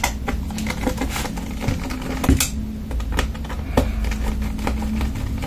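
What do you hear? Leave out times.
Light, irregular clicks and ticks of a small screwdriver working the screws out of a laptop's aluminium bottom cover.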